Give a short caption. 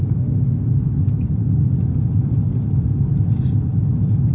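Steady low cabin drone of an Airbus A350-900 in the climb after takeoff: engine and airflow noise heard from inside the passenger cabin, with a few faint clicks.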